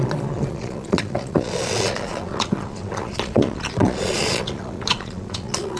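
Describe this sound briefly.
Close-up mouth sounds of people eating chicken and rice with their hands: chewing, lip smacks and scattered small wet clicks.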